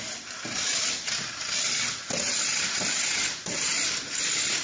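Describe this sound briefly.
Small toy remote-control car's electric motor and gears whirring and rasping in stop-start bursts as it drives over a wooden floor.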